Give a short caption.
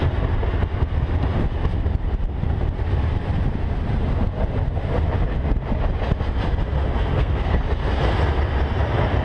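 Double-stack intermodal freight cars rolling past: a steady rumble of steel wheels on rail, with scattered clicks.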